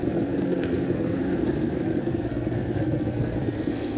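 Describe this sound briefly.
Yamaha Banshee's 350cc twin-cylinder two-stroke engine running as the quad is ridden, its pitch rising and falling with the throttle.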